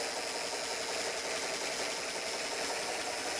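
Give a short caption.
PAZ-32053 bus's carburettored ZMZ V8 petrol engine idling steadily, heard through the open engine cover inside the cab.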